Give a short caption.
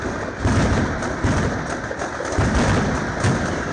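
Mascletà: a dense, unbroken barrage of ground-level firecracker bangs (masclets).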